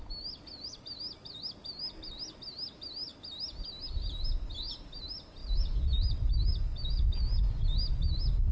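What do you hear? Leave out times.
Juvenile swallow-tailed kites begging, a constant rapid series of high, thin chirping calls.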